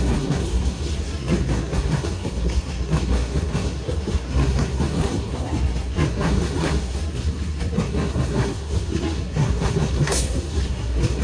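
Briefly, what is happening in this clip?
Freight train's hopper and gondola cars rolling past close by: a steady rumble of steel wheels on rail, with a repeated clickety-clack as the wheel sets cross rail joints.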